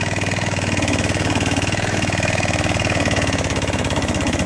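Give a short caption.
Klippo petrol lawn mower engine running steadily under load while the mower is pushed across the lawn, its spring-tine moss blade raking moss out of the turf.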